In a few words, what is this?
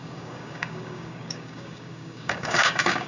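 hand tools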